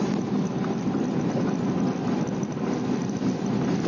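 Car tyres rolling slowly over a rough, stony dirt road, heard from inside the cabin: a steady rumble dotted with small irregular knocks and crunches from the gravel.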